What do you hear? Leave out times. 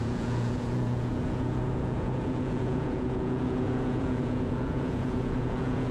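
Boat's outboard motor running under way, with water rushing along the hull.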